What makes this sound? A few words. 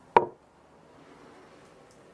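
objects set down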